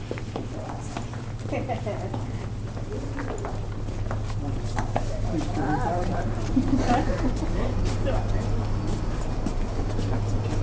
Appleton, WI, USA - Tunnel between Memorial Hall and Wriston
Walking in the underground tunnel between Memorial Hall and Wriston. There are a couple of different rooms, which hopefully you can hear on the recording–the buzz as we approach a machine at 0:10 and 0:46 which intensifies until 0:59, a door closes behind us at 0:15. Note how echoey it is at 0:29, but out footsteps around 1:07 sound very deadened.